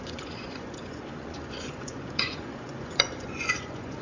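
A person chewing a mouthful of food, with a few light clicks of a metal fork against a ceramic plate, the sharpest about three seconds in.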